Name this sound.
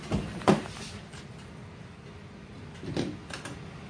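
claw machine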